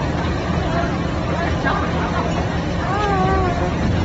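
A faint, steady low rumble, with one short, wavering, high-pitched call a little after three seconds in.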